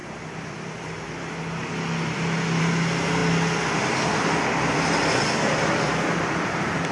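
A vehicle engine running with a low steady hum, getting louder over the first three seconds and then holding steady.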